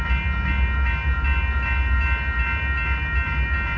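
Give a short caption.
Railroad grade-crossing warning bell ringing steadily while the crossing's signals are active, over a steady low rumble.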